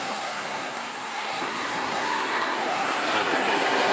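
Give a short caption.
Ocean surf breaking and washing up a sandy beach.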